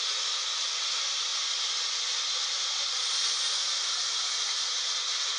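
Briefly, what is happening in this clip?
Sawmill band saw blade cutting lengthwise through a teak log, a loud, steady, high hiss as the log is fed through.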